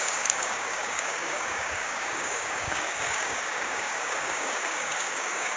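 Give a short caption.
Steady rush of a shallow river's flowing current.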